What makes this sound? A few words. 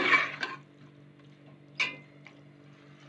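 spatula stirring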